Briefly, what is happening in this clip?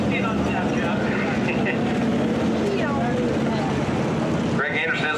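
Hobby stock race cars' engines running around a dirt oval: a steady engine drone.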